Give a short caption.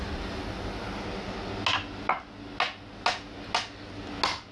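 Small sledge hammer striking metal wedges driven into an Osage orange log to split it.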